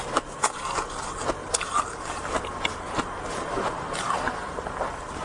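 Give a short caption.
Metal ladle scraping and scooping packed frost from the walls of a freezer compartment: a run of irregular scrapes and sharp clicks.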